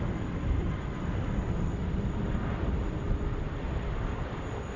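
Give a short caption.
Jet airliners on landing approach passing close by.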